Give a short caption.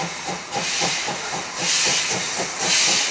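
DR class 52 2-10-0 steam locomotive 52 1360-8 working a train, its exhaust beating in a rhythmic chuff that grows louder as it approaches, with steam hissing around the cylinders.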